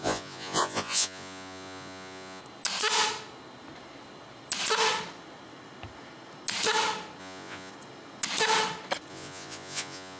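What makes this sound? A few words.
nail gun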